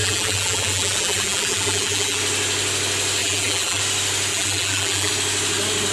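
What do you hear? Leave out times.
A steady machine hum with a low drone and a constant hiss, unchanging in level.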